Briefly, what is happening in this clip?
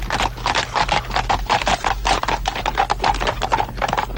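Horse-drawn carriage on the move.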